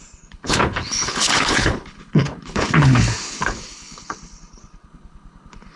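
Toy packaging being handled: a run of rustles and scrapes over the first few seconds, then quieter handling.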